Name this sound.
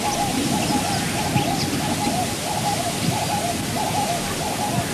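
animal call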